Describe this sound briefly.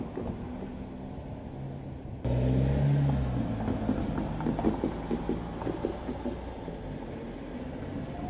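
KiHa 48 diesel railcar running slowly, its diesel engine giving a steady low rumble, with its wheels knocking over rail joints and points.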